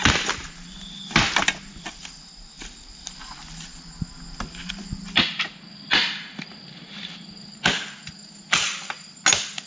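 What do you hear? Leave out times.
Machete blade striking bamboo in sharp chops.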